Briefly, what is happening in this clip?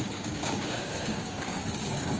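Loud, continuous rushing and rumbling of tsunami surge water churning through a marina.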